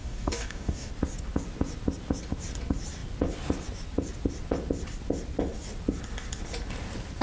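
Dry-erase marker writing a word in capital letters on a whiteboard: a faint string of light taps and short squeaks of the felt tip, one per stroke, stopping about a second and a half before the end.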